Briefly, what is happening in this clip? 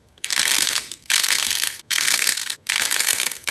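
Hands squeezing and crushing crumbly pink material coated in gold foil and glitter: dry crunching and crackling with foil crinkling.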